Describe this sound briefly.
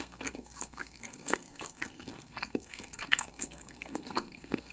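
Close-miked biting and chewing of dakgangjeong, sweet-spicy gochujang-glazed fried chicken pieces, with dense crackly crunching.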